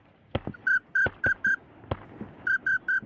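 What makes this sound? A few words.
duck call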